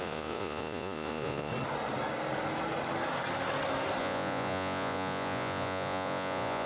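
Radio-controlled model construction vehicles running with a steady mechanical hum, with people talking in the background. The sound changes abruptly about one and a half seconds in.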